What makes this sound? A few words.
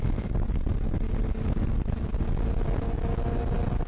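race car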